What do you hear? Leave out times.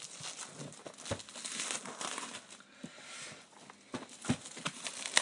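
Plastic shrink-wrap being pulled and peeled off a boxed DVD set: continuous crinkling with several sharp, loud crackles.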